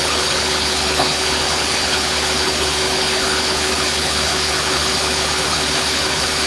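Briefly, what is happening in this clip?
Countertop blender running at full speed, blending a cashew-cheese mixture with a steady high whine.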